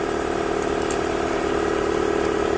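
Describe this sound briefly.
Steady hum of a shop machine's motor running.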